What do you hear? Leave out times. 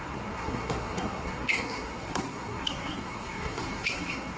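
Tennis rally on a hard court.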